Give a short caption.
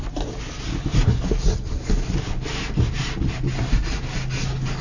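Cardboard shipping box being handled and opened: cardboard rubbing and scraping, with the rustle of packing and scattered knocks and clicks.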